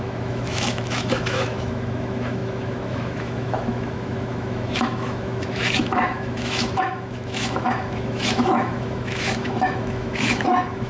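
Chef's knife chopping green onion on a bamboo cutting board: about a dozen sharp knocks of the blade on the wood at an uneven pace, starting about four and a half seconds in, over a steady low hum.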